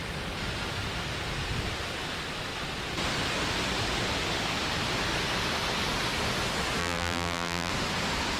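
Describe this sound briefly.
Steady rush of a small waterfall plunging into a pool.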